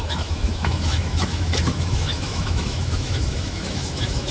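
Window cleaning by hand: short clicks and faint rubbing from a trigger spray bottle and a cloth wiping window glass, over a steady low rumble.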